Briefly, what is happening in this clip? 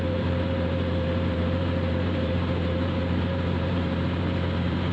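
Diesel engine of a Komatsu PC200 amphibious long-arm excavator running while the machine digs mud from the lake bed.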